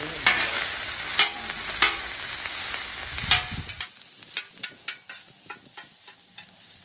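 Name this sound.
griddle frying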